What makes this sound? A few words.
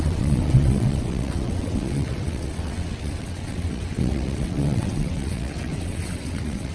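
thunder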